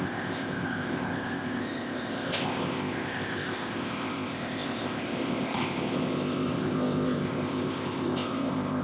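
Steady machine hum with a constant low tone and a few faint clicks.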